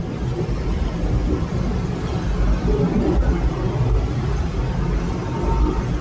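Steady outdoor ambience of a hushed tennis crowd between serves: an even low murmur and rumble with no distinct strokes.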